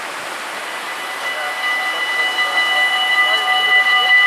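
Warning bells of a Dutch automatic half-barrier level crossing (AHOB) start ringing about one and a half seconds in, a steady ring of several tones that grows louder, signalling that a train is approaching and the barriers are about to come down. Before that, a car drives over the crossing.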